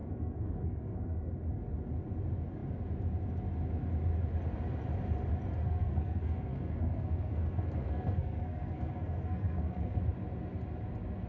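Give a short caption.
Steady low rumble of a car driving along a road, engine and tyre noise as heard from inside the cabin.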